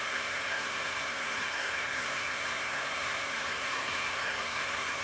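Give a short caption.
Enco metal lathe running at about 1550 RPM with a steady whine as the tool turns along an aluminum pulley blank.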